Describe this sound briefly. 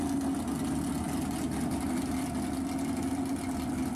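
A 1969 Chevrolet Chevelle drag car's V8 idling loudly and steadily.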